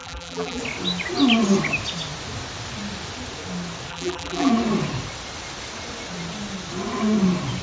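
A large wild animal calling: three deep, growling calls about three seconds apart, each falling in pitch, with softer calls between them. A few short bird chirps come about a second in.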